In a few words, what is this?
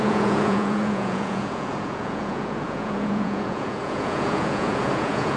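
tractor engine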